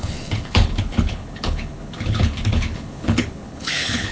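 Computer keyboard typing: about ten faint, irregularly spaced key clicks, with a short hiss near the end.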